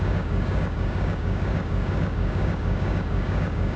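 Steady low engine rumble with a constant hum, running evenly and unchanged.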